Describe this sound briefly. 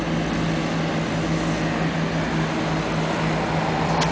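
Heavy road-construction machinery running, a road milling machine's diesel engine with a reversing alarm beeping steadily over it.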